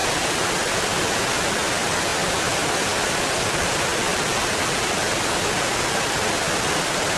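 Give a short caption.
Small waterfall splashing over boulders into a shallow rocky pool: a steady, even rush of falling water.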